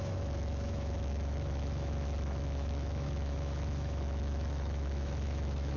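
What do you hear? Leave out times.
A motorboat's engine running steadily at speed, a loud, unchanging drone with a steady hum.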